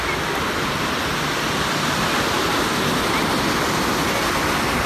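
Surf breaking and washing up on a sandy beach: a steady rushing noise that swells a little about halfway through.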